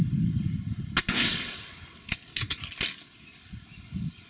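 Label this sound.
air rifle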